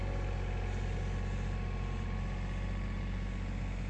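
LS compact tractor's diesel engine running steadily at idle, its low pitch holding even with no revving.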